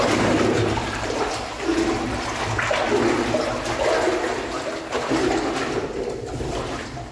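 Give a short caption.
Water sloshing and splashing as rubber boots wade through deep water in an echoing concrete tank.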